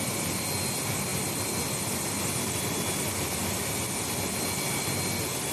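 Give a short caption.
Light turbine helicopter running on the ground with its rotor turning. A steady engine and rotor noise with a constant high turbine whine.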